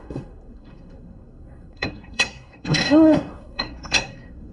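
Small ceramic dishes clinking against a ceramic plate and being set down on a stainless-steel drainboard: a few sharp, ringing clinks. The loudest sound is a brief rising-and-falling squeak about three seconds in.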